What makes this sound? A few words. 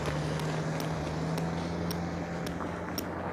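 car engine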